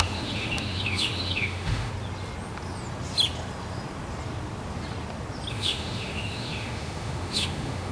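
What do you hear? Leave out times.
A songbird repeating a short phrase of quick chirps.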